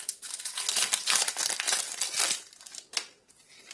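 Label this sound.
foil wrapper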